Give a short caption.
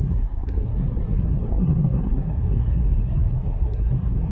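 Falcon 9 first stage's nine Merlin 1D rocket engines during ascent: a steady low rumble with scattered crackles.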